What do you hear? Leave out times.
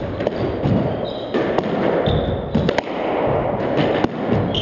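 Squash rally: the hard rubber ball cracking off racquets, walls and floor at irregular intervals, with sneakers squeaking and footsteps on the hardwood court floor.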